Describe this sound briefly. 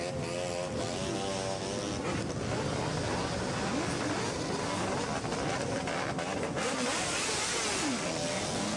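A column of many motorcycles riding past close by, their engines running together and revving up and down.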